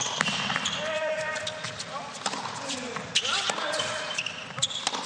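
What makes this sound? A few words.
tennis rally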